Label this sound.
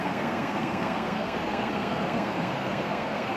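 stream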